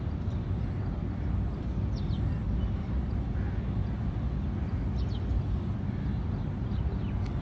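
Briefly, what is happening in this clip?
Small birds chirping in short, high calls, some in quick runs of repeated notes, over a steady low rumble.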